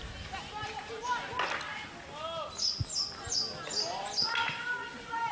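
Field hockey on an artificial turf: faint players' calls and voices across the pitch, with a couple of sharp knocks of a stick on the ball as play restarts from a free out. A quick run of four or five high chirps comes in the middle.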